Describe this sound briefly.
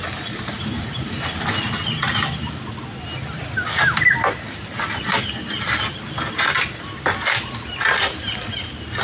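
Scattered clicks and scraping of a long-pole sickle working at oil palm fronds.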